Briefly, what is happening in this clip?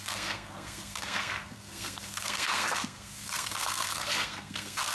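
Hands digging into dry, crumbled concrete powder and letting it pour back down.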